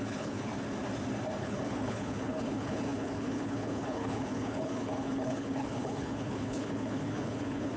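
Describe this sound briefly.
Diesel engine of a MÁV M43 diesel-hydraulic shunting locomotive running steadily while under way, heard from inside the cab.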